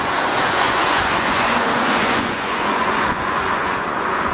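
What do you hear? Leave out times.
Vickers VC10's four Rolls-Royce Conway jet engines at take-off power as the aircraft lifts off and climbs away.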